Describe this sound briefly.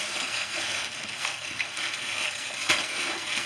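Aluminium foil crinkling and crackling steadily as it is wrapped tightly around a roast.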